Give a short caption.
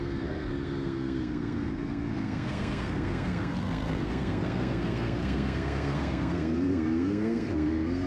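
KTM SX-F 250 four-stroke single-cylinder motocross engine under race throttle, heard from on board: its pitch climbs and drops over and over as the rider opens and closes the throttle through the gears.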